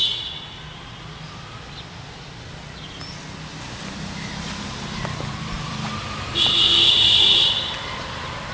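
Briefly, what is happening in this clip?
Busy street traffic with a steady low rumble and a faint whine slowly rising in pitch.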